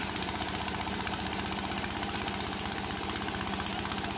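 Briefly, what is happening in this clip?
Engine-driven rice threshing machine running steadily while threshing, a loud, even engine hum with the shaking of the thresher and its straw sieve.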